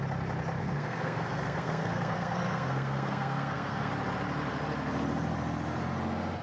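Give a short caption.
Vintage Leyland double-decker bus's diesel engine running as the bus drives along and turns in towards the listener. It dips a little.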